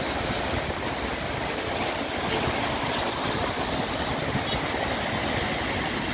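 Steady sea noise from choppy waves, with wind buffeting the microphone as a fluttering low rumble.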